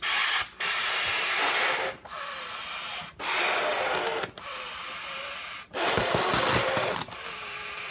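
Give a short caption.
A man blowing hard by mouth into the air bladder of a Hit-Air motorcycle airbag vest.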